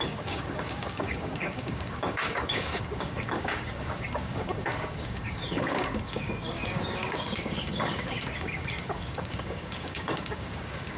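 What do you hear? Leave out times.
Chickens clucking, with a few louder calls, over scattered short clicks of metal tongs on a wire grill rack.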